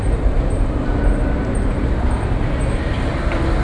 Jingmei Station, Wenshan District - At MRT stations